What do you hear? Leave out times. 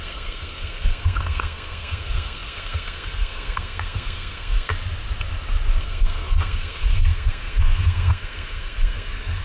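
Wind rumbling on the camera microphone in uneven gusts, with a few brief faint sounds over it.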